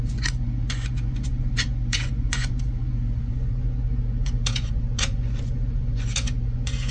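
Irregular light metallic clicks as a Buick V6 crankshaft is pushed back and forth against its thrust bearing to check end play on a dial indicator, over a steady low hum.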